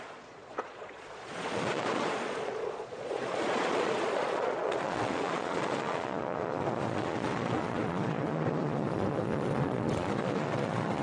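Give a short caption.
Ocean surf: a rushing wash of waves that swells and falls back several times.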